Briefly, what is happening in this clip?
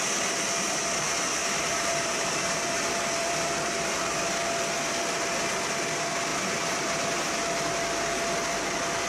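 Loud, steady whooshing roar of a chassis dynamometer cell, the dyno's cooling fan and rollers running, with a faint steady whine; no rising rev sweep of a full-throttle pull.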